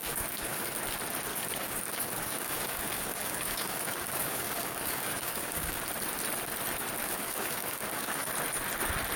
Raining outside, under a porch roof.
nature, outside